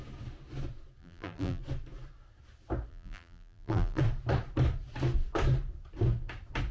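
A black shower pan being set down on a plywood truck floor with a few knocks, then footsteps thudding on the pan, about three heavy thuds a second over the last three seconds.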